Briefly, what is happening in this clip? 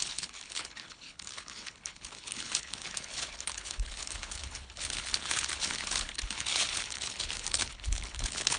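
Clear cellophane wrap crinkling and crackling as it is gathered and bunched by hand around a wicker basket, with two short pauses.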